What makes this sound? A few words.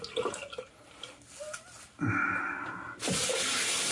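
water tap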